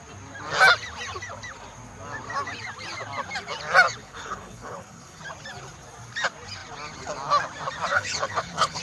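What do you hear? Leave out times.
A flock of Canada geese honking, many short calls overlapping.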